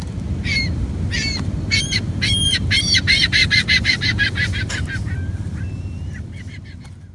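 Birds giving a series of honking calls over a steady low rumble. The calls are spaced out at first, then run quickly at about five a second through the middle, and end with a longer wavering call.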